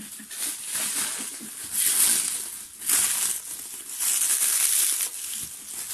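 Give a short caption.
Clear plastic film wrapping crinkling in irregular bursts as it is pulled and unwound from a wrapped drum.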